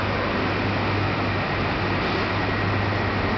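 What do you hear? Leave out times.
Grand Central HST departing: the Paxman Valenta diesel engines of the Class 43 power cars running under power with a steady low hum, and the coaches rumbling past on the rails.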